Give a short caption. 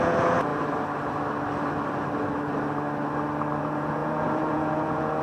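Motorcycle engine running under way with wind rushing over the microphone.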